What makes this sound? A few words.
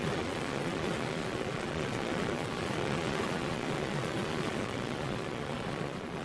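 rain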